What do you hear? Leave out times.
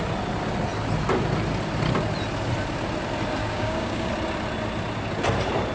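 Diesel engines of laden light dump trucks pulling away along a dirt haul road, a steady low engine drone with a few sharp knocks scattered through it.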